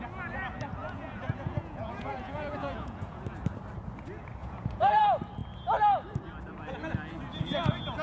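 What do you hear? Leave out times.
Players and spectators shouting and calling during a football match.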